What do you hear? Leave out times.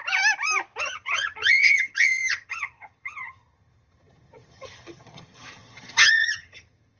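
About month-old Shiba Inu puppies crying in rapid runs of short, high-pitched squeals and whines, each cry rising and falling.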